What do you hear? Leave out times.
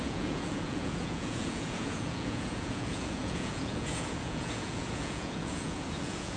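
Freight train of boxcars rolling past at close range: a steady rumble of steel wheels on the rails.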